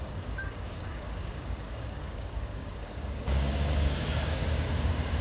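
Outdoor road traffic noise: a steady low rumble, which jumps louder about three seconds in.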